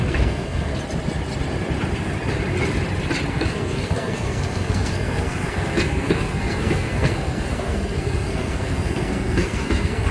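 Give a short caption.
Freight train wagons rolling past with a continuous rail rumble and wheel rattle.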